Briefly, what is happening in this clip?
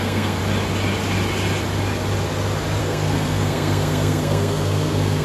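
Engine-driven circular sawmill running steadily.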